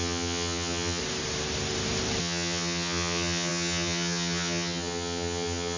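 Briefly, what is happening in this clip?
Steady hiss of recording noise with a low, steady hum underneath.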